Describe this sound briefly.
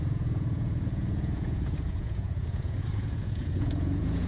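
ATV engine running at low speed on a rough trail, its pitch rising and falling as the throttle is worked.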